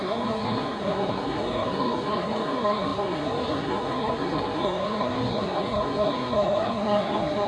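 Steady machine hum with a few held tones as a vintage aircraft's main landing gear is retracted by its hydraulic system during a gear swing test with the aircraft on jacks.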